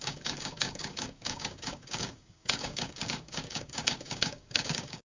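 Typewriter keys clacking in a quick, steady run of keystrokes, with a brief pause about halfway through, stopping about five seconds in.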